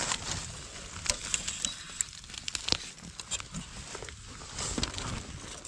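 Dry bamboo twigs and burnt leaf litter crackling and rustling as someone pushes through a bamboo clump and steps on the ash-covered ground, with sharper snaps about one and two and a half seconds in.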